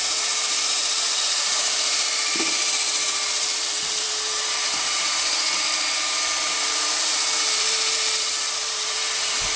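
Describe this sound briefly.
Electric paddle mixer running steadily, its paddle churning thick plaster mix in a plastic bucket, with a steady motor whine.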